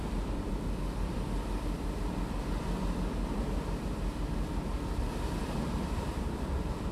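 Passenger ferry underway: a steady low engine rumble with a constant hum, mixed with the rush of wind and sea water.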